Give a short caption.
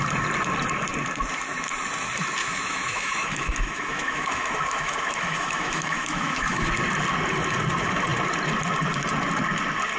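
Underwater ambience: a steady mechanical whine over a hiss, with scattered short low thumps.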